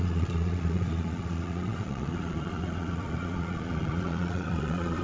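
Steady low rumble of street traffic, with faint fainter sounds of the street above it.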